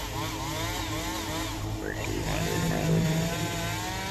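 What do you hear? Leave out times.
Chainsaw cutting into the base of a large, fire-hollowed dead tree, its engine revving up and falling back over and over as the chain bites into the wood.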